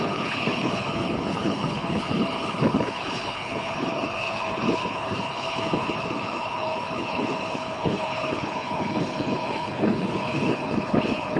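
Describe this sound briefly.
A steady engine drone over outdoor noise, its tone falling slowly in pitch the whole time.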